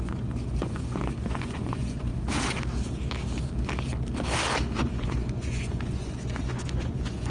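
Hands crumbling a pressed slab of scouring powder and gym chalk and raking through loose powder: soft crackling crunches, with two longer, louder gritty crunches, one about a third of the way in and one just past halfway.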